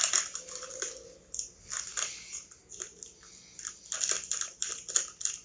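Crinkling of a foil snack bag of Cheetos Crunchy Buffalo as a hand rummages inside it, a run of irregular crackles.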